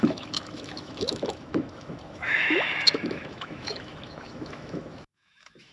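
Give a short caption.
Irregular knocks, clicks and rubbing of gear being handled on a plastic fishing kayak, with a faint steady hum underneath.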